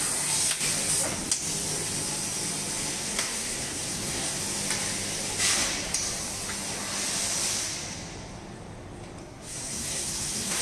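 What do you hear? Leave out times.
GL3015F fibre laser cutting machine with a 1500 W IPG laser source cutting sheet metal: a steady hiss of assist gas from the cutting head over a low machine hum.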